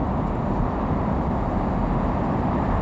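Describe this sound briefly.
A Networker Turbo diesel multiple unit drawing into the station.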